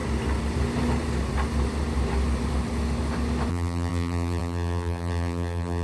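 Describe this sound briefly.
Caterpillar 320D hydraulic excavator running steadily as it digs, its diesel engine and hydraulics working the arm and bucket.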